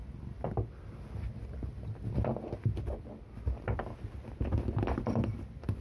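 Cats moving and pawing about on a cloth-covered sofa back: irregular short rustles and taps in clusters, densest about four and a half seconds in.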